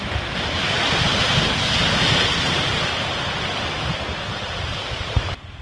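Pacific surf breaking and washing in foam over and between rocks, swelling loudest about one and a half seconds in, with wind buffeting the microphone. The sound cuts off suddenly near the end, leaving a much quieter background.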